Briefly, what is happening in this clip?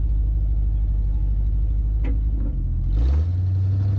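Tow truck's engine running as it drives over a rough dirt track.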